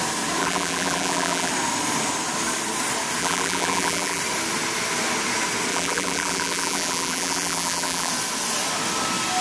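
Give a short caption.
Hundegger K2 CNC timber-joinery machine running while it saws a log, a steady, even mechanical noise.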